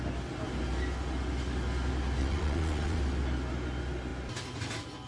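Loading machinery, a forklift engine, running with a low, steady rumble while a pallet is lifted into a cargo plane's hold. The deep rumble cuts off about four seconds in, leaving a lighter hum.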